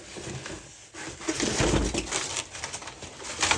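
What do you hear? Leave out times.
Cardboard box and plastic shrink-wrap being handled as a wrapped truck visor is pulled out: irregular crinkling and scraping.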